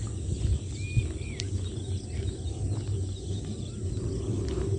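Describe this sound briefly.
Birds chirping and calling over a steady low rumble, with a few brief thumps from the walking camera.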